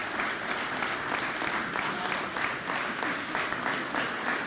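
Applause from a group of people clapping their hands, dense and unbroken.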